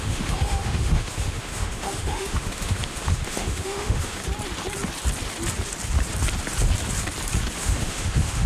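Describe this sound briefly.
Horse hoofbeats on grass, a run of dull repeated thuds from a horse being ridden across a field.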